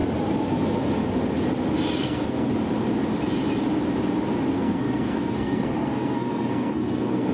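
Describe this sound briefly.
A British Rail Class 33 diesel locomotive's engine running in a station.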